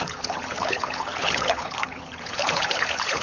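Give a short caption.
Water splashing and trickling, with a faint steady low hum underneath.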